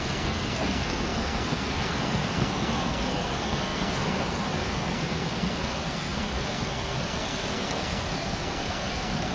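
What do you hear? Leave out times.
Heavy rain pouring down on a wet street, a loud steady hiss of downpour that does not let up.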